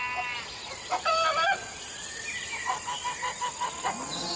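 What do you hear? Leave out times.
Assorted bird calls and chirps, some in rapid trills, over a steady high hiss.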